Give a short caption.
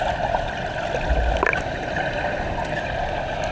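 Muffled underwater sound in a swimming pool, heard through a GoPro Hero3+ camera's waterproof housing: a steady dull hum with gurgling and sloshing water.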